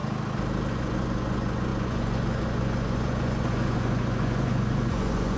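Chevy Colorado ZR2's 2.8 L Duramax four-cylinder turbodiesel running steadily at low speed as the truck creeps into a garage.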